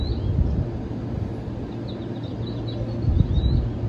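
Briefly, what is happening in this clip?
Small birds chirping in quick clusters of short, high chirps, over the steady low hum of a stationary electric train.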